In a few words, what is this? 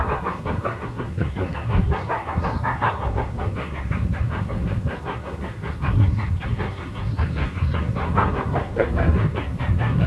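steam locomotive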